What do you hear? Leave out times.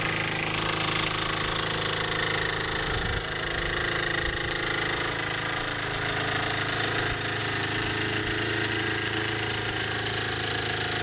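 Aprilia Scarabeo 50 Ditech scooter's air-cooled 50cc two-stroke direct-injection engine idling steadily.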